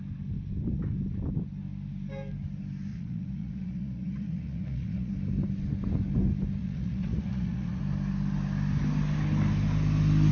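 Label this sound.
locomotive engine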